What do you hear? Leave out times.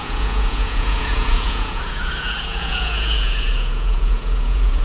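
Go-kart engine heard from on board during a lap, its revs rising and falling again and again as it accelerates out of corners and backs off into them, over a heavy steady low rumble.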